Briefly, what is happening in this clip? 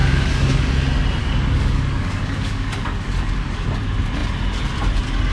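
Road traffic rumbling past.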